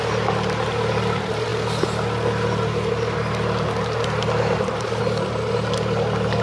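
Motor cruiser's engine running steadily at low speed, a constant low hum.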